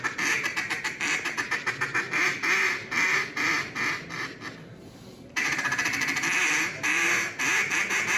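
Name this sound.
duck call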